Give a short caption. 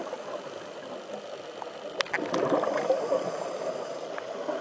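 Underwater bubbling and gurgling of a scuba diver's exhaled breath, picked up muffled through a compact camera's underwater housing.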